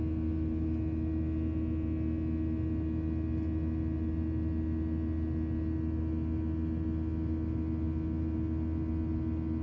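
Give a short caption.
Boeing 737-900ER's CFM56-7B turbofan engines running steadily during the climb after takeoff, heard from inside the cabin over the wing: a steady drone with several steady tones on top.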